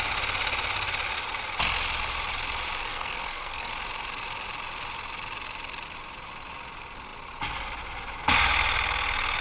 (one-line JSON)
{"title": "playing barbed wire fences across from chasseline - KODAMA session", "date": "2009-09-17 15:30:00", "description": "contact micd barbed wire fence - made during KODAMA residency - september 2009", "latitude": "45.67", "longitude": "2.15", "altitude": "721", "timezone": "Europe/Berlin"}